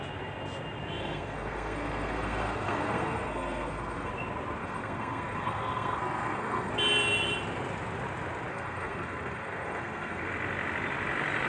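Steady din of street traffic, with a short, high horn toot a little over six and a half seconds in.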